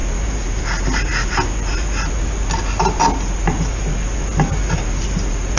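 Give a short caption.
Chef's knife cutting and scraping on a wooden cutting board while trimming fat from raw meat, with scattered light taps of the blade on the board.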